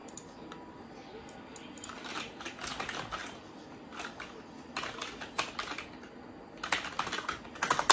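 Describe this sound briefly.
Typing on a computer keyboard.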